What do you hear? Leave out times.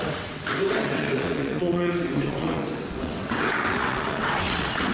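Table tennis balls clicking and pinging off tables and bats at irregular intervals in a large hall, with people talking in the background.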